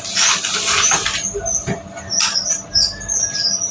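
A toddler's squeaky sandals chirping with her steps, short high squeaks about three a second. Before them, in the first second and a half, there is a rustling noise, and a faint steady hum runs underneath.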